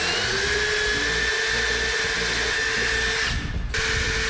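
Worx WU369 electric drill running at a steady whine as it bores holes through wooden board. It cuts out briefly about three and a half seconds in and then starts again.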